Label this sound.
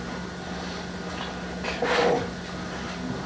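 breathing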